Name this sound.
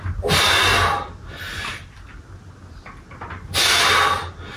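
breathing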